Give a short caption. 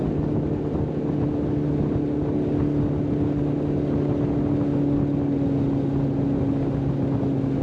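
Outboard motor running steadily at cruising speed, driving a small aluminum fishing boat, with water noise along the hull.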